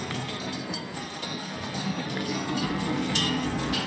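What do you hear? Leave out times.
Metal wheels of HO-scale narrow-gauge model freight wagons squealing and tinkling on curved track: many short, high-pitched squeaks over a steady rush of noise.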